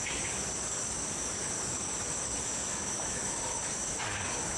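Steady, high-pitched chorus of insects trilling in the surrounding forest, with a brief soft noise about four seconds in.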